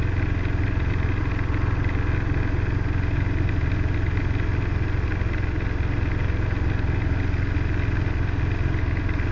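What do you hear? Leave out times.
Robinson R22 helicopter's engine and rotor running steadily, heard from inside the cabin while it hover-taxis a short distance.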